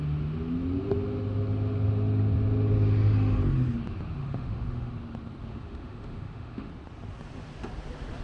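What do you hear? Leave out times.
Cars passing on the street alongside, with engine hum coming and going.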